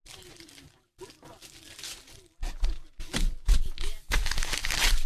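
A foil trading-card pack wrapper being torn open and crinkled by hand. It rustles faintly at first, then turns into loud tearing and crinkling about two seconds in.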